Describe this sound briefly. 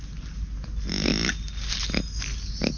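Lemurs foraging in dry leaf litter close by.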